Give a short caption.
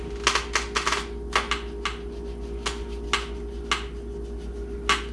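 Skinning knife trimming strips of flesh off a coyote hide back to the ear cartilage: a run of irregular sharp snicks and clicks over a steady low hum.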